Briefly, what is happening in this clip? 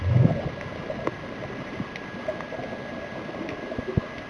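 Underwater ambience picked up by a camera.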